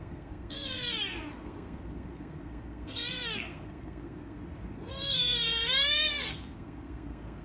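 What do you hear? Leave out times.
Young rescue kitten meowing loudly and repeatedly while being petted.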